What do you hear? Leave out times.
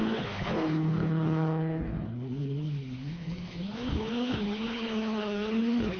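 Several rally cars race past one after another at full throttle. Their engines rev high, drop back at gear changes and climb again. The pitch swoops down sharply as each car goes by.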